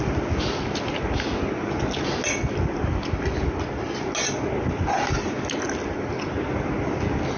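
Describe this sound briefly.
A person eating rice and curry by hand: soft squishing and chewing, with a handful of sharp clicks of fingers, plate or glass on the table, over a steady low hum.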